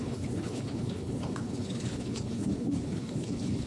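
Steady low rumble of room noise picked up by the meeting-table microphones, with scattered small clicks and paper rustling from papers being handled at the table.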